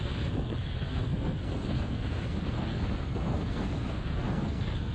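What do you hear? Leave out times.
Strong wind rumbling on a small action camera's microphone, with water rushing and splashing under a windsurf board as it sails. The sound is a steady, heavy noise with no breaks.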